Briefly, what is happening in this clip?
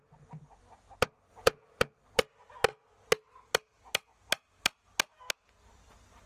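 Hammer blows on a wooden board lid fitted onto a hollowed-out log beehive.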